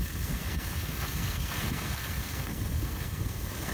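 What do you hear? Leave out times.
Wind buffeting the microphone on a ski slope: a steady low rumble.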